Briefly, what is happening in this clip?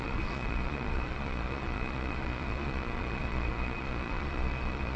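Steady drone and hiss of commercial kitchen machinery, with a thin, steady high whine over it.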